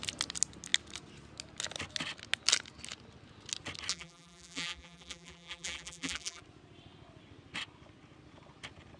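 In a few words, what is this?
candy wrapper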